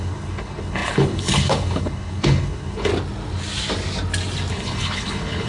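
Plastic tub and plastic jug clattering and knocking as pollen is tipped and scraped from the tub into the jug, with a few short knocks, the loudest about two seconds in.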